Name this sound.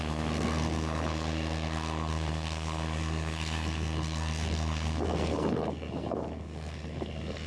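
airplane engine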